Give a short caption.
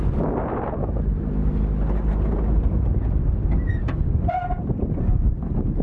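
Boat motor running steadily while the hull pushes and scrapes through broken spring ice and slush.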